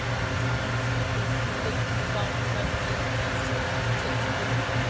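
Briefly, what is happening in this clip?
Passenger ferry under way: a steady low engine drone with a constant hum and several steady tones over it, and water rushing past the hull.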